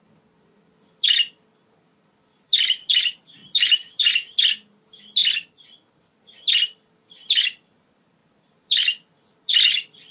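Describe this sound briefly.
Budgerigar calls.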